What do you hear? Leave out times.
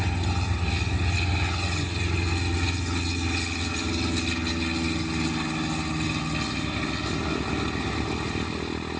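Single-engine Cessna light aircraft at takeoff power, its piston engine and propeller drone falling in pitch as the plane climbs away past the microphone.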